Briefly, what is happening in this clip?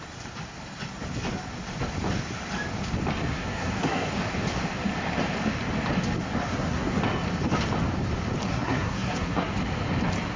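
Steam locomotive at close range, GWR Hall class 4-6-0 No.4953, with steam hissing loudly over a pulsing beat.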